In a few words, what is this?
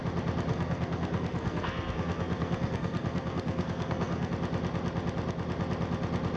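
hydraulic breaker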